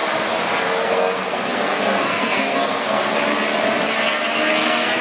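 Steady engine noise under a broad hiss, with faint tones drifting in pitch.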